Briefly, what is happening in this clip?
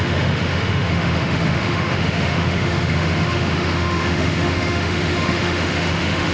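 Antique farm tractor engine running hard under full load while pulling a weight-transfer sled.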